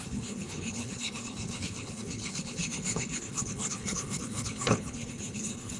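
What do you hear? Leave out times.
A steel knife blade, the CPM 3V Gunny Hunter, is stroked back and forth on a wet Chosera #3000 water stone, making a steady gritty rubbing with scattered light clicks.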